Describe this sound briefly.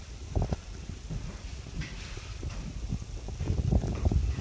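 Footsteps and handling knocks on a phone's microphone as it is carried across a room.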